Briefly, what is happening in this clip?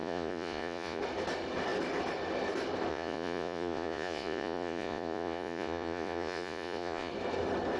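Passenger train running along the line: steel wheels rolling on the rails with a steady rumble and scattered clicks from the rail joints.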